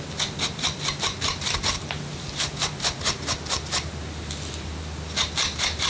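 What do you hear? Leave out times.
Scratching strokes on a scalp, lifting dandruff flakes.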